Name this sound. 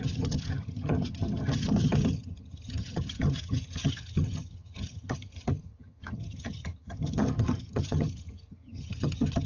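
fish handling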